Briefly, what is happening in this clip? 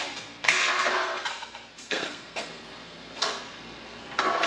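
Metal hand tools clanking and rattling as they are picked up, sorted and set down: a series of sharp clanks.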